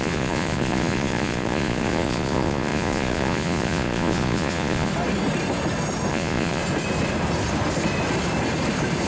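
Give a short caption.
Freight train of tank cars rolling past close by, its steel wheels running over the rails in a steady, loud rolling noise.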